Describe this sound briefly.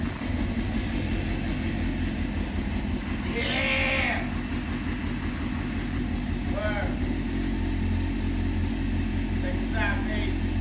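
Suzuki GSX-R sport bike's inline-four engine idling steadily.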